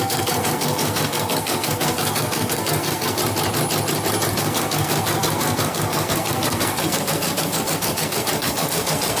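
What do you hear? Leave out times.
CNY portable embroidery machine stitching at speed: the needle bar and hoop drive make a rapid, even mechanical clatter. Freshly serviced, it is running smoothly.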